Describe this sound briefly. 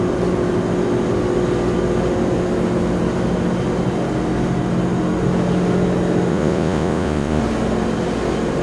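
Steady mechanical drone of a running motor.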